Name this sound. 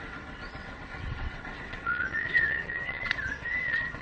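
whistling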